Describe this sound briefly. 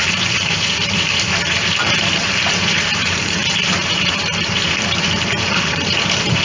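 Chicken thighs frying in oil in a pan: a steady sizzle with scattered crackles.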